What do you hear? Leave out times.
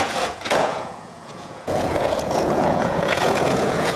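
Skateboard wheels rolling on concrete, broken by sharp clacks of the tail popping and the board landing, several times over.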